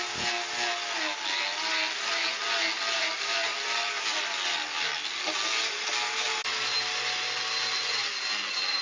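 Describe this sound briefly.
Electric angle grinder with an abrasive disc grinding the blade of a leaf-spring steel axe head, its motor whine sagging and recovering as the disc is pressed into the metal.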